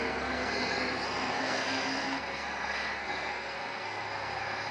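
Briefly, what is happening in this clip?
Jet engines of a Boeing F/A-18 Super Hornet running on the ground: a loud, steady roar with a high turbine whine that climbs slowly in pitch.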